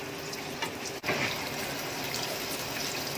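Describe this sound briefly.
Floured eggplant slices sizzling and crackling in shallow oil in a frying pan.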